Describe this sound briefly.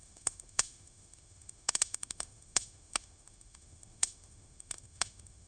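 Wood campfire crackling: irregular sharp pops and snaps, sometimes several close together, over a low steady rumble.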